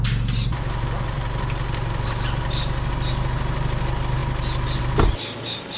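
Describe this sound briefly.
A ute's engine idling steadily.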